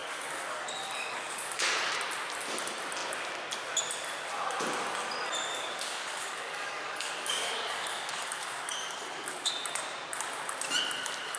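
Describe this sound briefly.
Table tennis balls ticking off tables and paddles, many short, sharp, high clicks at an irregular pace, coming from several tables in play at once.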